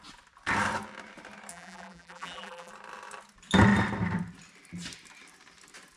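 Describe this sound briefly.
Antifreeze pouring out of a truck's opened cooling system into a drain pan.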